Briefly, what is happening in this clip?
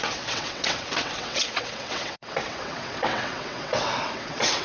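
Rustling and crackling of leafy stalks as a bunch of small round fruit on branching stalks is handled.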